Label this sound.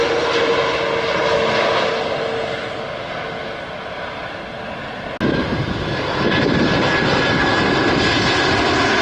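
jet airliner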